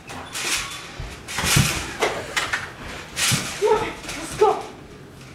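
Indistinct voices without clear words, mixed with several short noisy bursts.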